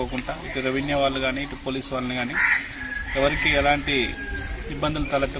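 A man speaking Telugu into a microphone, with a bird calling in the background.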